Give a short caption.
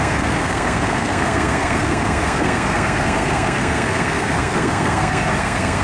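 Class 31 diesel locomotive with an English Electric V12 engine running steadily as it moves slowly over the tracks.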